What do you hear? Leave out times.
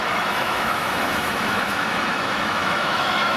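An intermodal freight train carrying semitrailers on pocket wagons rolls past with a steady rumble of wheels on rail.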